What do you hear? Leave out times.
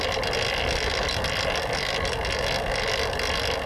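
Fixed-gear bicycle riding on pavement: a steady rumble of tyre and wind noise, with scattered light rattles and ticks from the bike.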